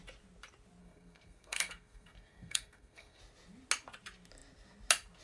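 Several sharp plastic clicks, a second or so apart, as the back cover of a wireless alarm/doorbell unit is pried off by hand.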